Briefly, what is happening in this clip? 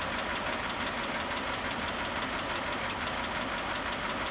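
1948 Ford F5's flathead V8 idling smoothly and steadily.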